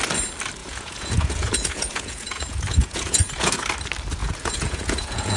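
Raleigh Courier bicycle rattling and clinking as it is ridden over a rough dirt track, with many small irregular knocks over a low rumble.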